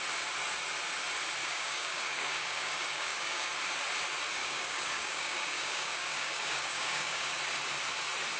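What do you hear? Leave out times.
Friction stir welding machine running steadily as its spinning tool traverses an aluminium plate seam: an even, unbroken hiss with no distinct tones or knocks.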